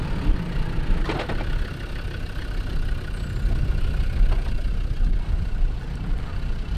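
Land Rover Defender 90 engine running with a low rumble while driving through soft sand, with a couple of light knocks or rattles.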